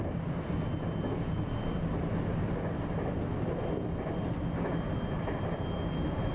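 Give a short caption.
JR West 521 series electric train running along the track, heard from the driver's cab: a steady rumble of wheels and running gear. Over it a faint high electric whine from the traction motors slowly rises in pitch as the train gathers speed.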